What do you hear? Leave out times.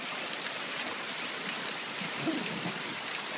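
Waterfall water falling and splashing, heard as a steady, even rushing hiss.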